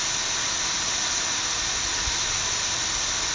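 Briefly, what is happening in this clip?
Steady, even hiss with no change in level, and now and then faint low rumbles of wind on the microphone.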